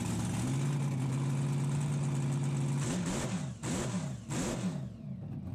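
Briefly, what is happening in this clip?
A 1500-horsepower monster truck engine, heard from inside its cab, running at a steady held speed.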